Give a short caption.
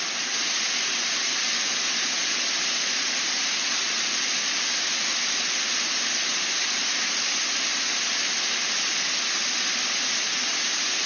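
Water swollen by rain pouring over a concrete spillway's stepped drop into a churning pool: a loud, steady rush.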